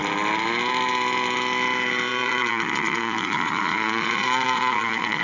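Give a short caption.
Snowmobile engine revving up and down over and over.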